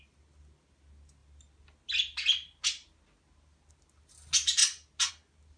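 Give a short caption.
Pet budgerigars calling.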